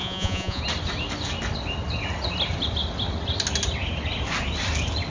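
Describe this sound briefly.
Small birds chirping and twittering repeatedly over a steady low background rumble, with a few sharp clicks scattered through.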